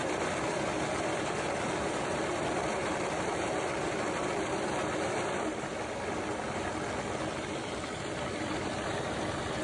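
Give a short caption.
Countertop blender motor running steadily as it blends a thick quinoa pancake batter.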